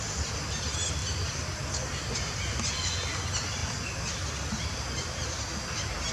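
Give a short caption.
Outdoor ambience: a steady high insect drone with a few short bird chirps scattered through it, over a low steady hum.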